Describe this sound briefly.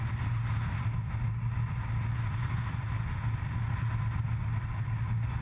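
Road vehicle driving at speed.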